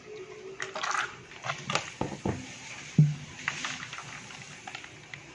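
Wet squelching and sloshing as a liquid-filled pork intestine is squeezed and lifted in a steel tray, in scattered short sounds, with one dull thump a little over halfway.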